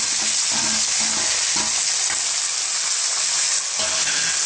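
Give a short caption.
Chopped onion, garlic cloves and dried red chillies sizzling steadily in hot oil in a metal kadai. A perforated metal ladle scrapes and knocks against the pan now and then as the onion is stirred.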